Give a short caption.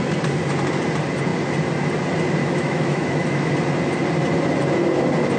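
Steady hum of a vehicle's engine and ventilation fan heard from inside the cab, with a couple of faint clicks.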